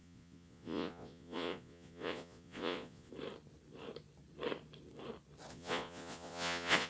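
Close-up chewing of hard white chalk, one crunch about every two-thirds of a second starting about half a second in. A few sharper, crisper crunches come near the end.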